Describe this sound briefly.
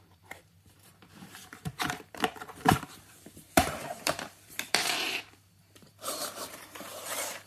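Cardboard retail box of a gaming mouse being handled and opened: scattered taps, knocks and scrapes of the box.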